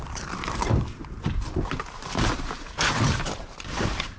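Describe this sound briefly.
A series of knocks and thunks from a car's driver's door being opened by its handle and someone climbing in.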